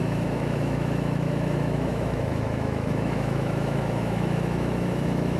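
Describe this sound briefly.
Mutt Mongrel 250's single-cylinder engine running steadily at low speed while riding.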